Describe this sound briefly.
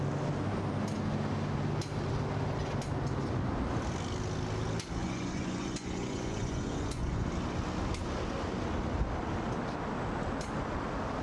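Road traffic noise: a steady rush of vehicles with engine notes that rise and fall in pitch as vehicles speed up and slow down.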